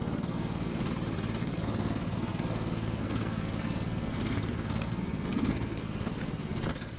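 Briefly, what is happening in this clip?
Engine of a homemade off-road vehicle on large low-pressure tyres running steadily as it drives over a log bridge and a bumpy forest track, heard from on board.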